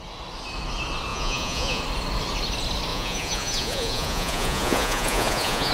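Forest ambience fading in, with birds calling in short chirps and whistles over a steady hiss that grows louder.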